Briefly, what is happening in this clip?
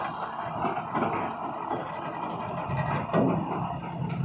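Kobelco hydraulic excavator's diesel engine working under load as the machine climbs onto a lowbed trailer.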